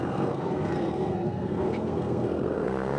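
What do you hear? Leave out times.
Motorcycle engines revved hard over and over during stunt riding.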